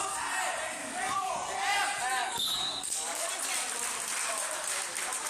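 Spectators and coaches calling out in a gym during a wrestling bout, mixed with thuds from the wrestlers on the mat. A short, high squeak comes about halfway through.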